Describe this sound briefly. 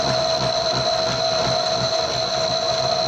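Lathe boring out the centre hole of a three-groove V-belt pulley with a boring bar.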